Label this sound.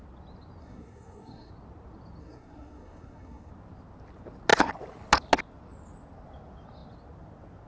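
knocks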